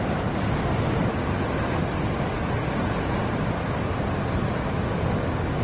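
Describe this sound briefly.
Steady, even noise of breaking ocean surf and wind on the microphone, with no distinct events.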